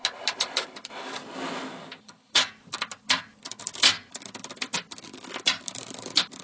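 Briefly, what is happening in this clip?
Small magnetic balls clicking sharply as they snap together one by one. Between the clicks come stretches of dense rattling scrape as rows of balls are shifted and a card is drawn across a sheet of them.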